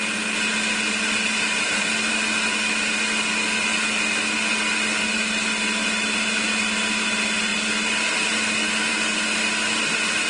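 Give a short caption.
Makera Z1 desktop CNC mill's spindle at 13,000 rpm driving a 1/8-inch three-flute end mill through aluminium, cutting a pocket. A steady whine of several tones.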